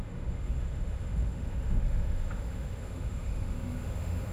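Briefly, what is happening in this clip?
Steady low rumble of a car's engine and tyres heard from inside the cabin while driving.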